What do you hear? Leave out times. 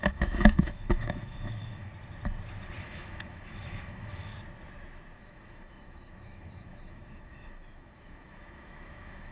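Wind rushing over an action camera's microphone on a pole in paraglider flight, a steady low rumble.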